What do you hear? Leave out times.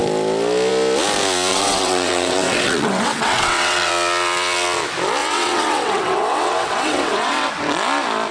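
A custom hillclimb racing motorcycle engine revs with a rising pitch.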